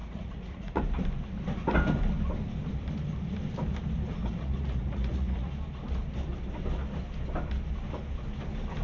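Ride noise of the LNWR observation saloon coach running along the line behind steam: a steady low rumble of wheels on rail, with occasional sharp clicks and knocks, the strongest about one and two seconds in.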